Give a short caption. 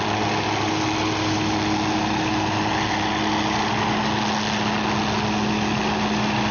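MD 500-series light turbine helicopter hovering low: engine and rotor running steadily with a steady drone.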